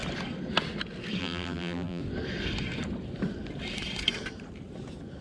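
Small fishing boat at sea: a steady wash of water and wind over the microphone, with a few sharp clicks or knocks.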